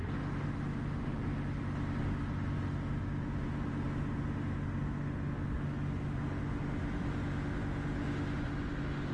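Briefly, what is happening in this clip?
An old 25-foot cabin cruiser's engine running steadily under way, a low hum of several pitches.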